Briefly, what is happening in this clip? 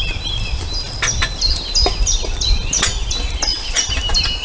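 Songbirds chirping and trilling.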